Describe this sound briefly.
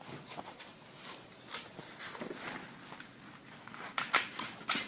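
Scattered light clicks and scrapes of a cocker spaniel puppy pawing and dragging a light food bowl of dry kibble against the bars of a metal gate.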